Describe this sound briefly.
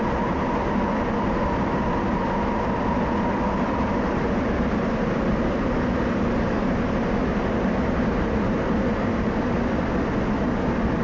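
Rubber-tyred Sapporo Tōhō Line subway train running through the tunnel between stations, heard from inside the car as a steady rumble.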